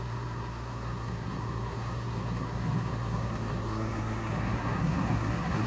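DA-200 four-cylinder boxer gasoline engine of a 40% scale model aerobatic plane idling steadily on the ground, propeller turning.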